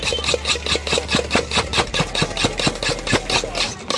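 Steel spoon rapidly mixing bhel puri in a stainless steel bowl, clinking and scraping against the metal in a fast, even rhythm of about five strokes a second.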